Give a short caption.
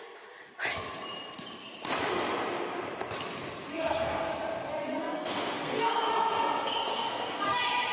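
Badminton rally in an echoing sports hall: sharp knocks of rackets hitting the shuttlecock and thuds of feet on the court, with voices calling.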